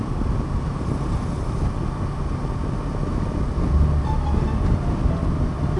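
Steady wind rush and engine drone from a Kawasaki Versys 650's parallel-twin engine cruising at a constant highway speed, heard from the rider's position.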